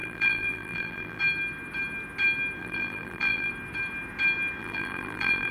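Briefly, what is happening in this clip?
Level-crossing warning bell ringing at a quick, even rhythm, a bright metallic ding with each strike, while the crossing's warning lights flash: the crossing is closing for an approaching train.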